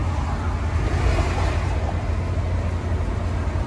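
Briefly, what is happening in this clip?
Semi truck on the highway heard from inside the cab: steady low rumble of engine and road noise.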